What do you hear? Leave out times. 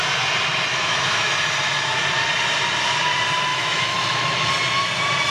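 Airbus A330 twin-jet airliner on its takeoff roll, engines spooling up.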